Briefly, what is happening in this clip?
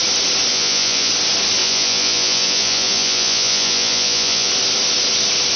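Steady machinery noise of a PET bottle washing line: motors and gearboxes running under a loud, constant hiss, with a few steady humming tones.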